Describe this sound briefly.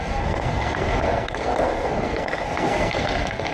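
Ice hockey skate blades scraping and carving the ice, with frequent sharp clicks of the stick blade tapping the puck and ice while stickhandling.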